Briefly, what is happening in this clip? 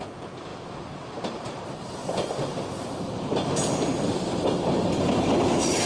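JR 103 series electric train's wheels clacking over rail joints, getting louder as it comes close.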